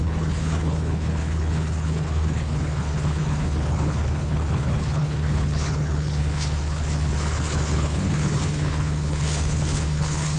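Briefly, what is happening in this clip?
Outboard motor of a Zodiac inflatable boat running at speed, a steady low drone, with wind rushing over the microphone.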